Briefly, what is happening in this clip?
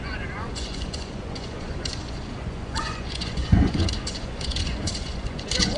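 German shepherd gripping and tugging on a helper's bite sleeve in protection bitework: repeated scuffling, rustling and knocking of the padded suit, leash and harness, with short voice calls in between.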